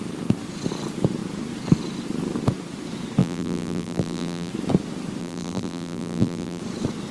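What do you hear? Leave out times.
Domestic cat purring steadily and faintly while kneading a fleece blanket with its front paws, with soft irregular clicks now and then.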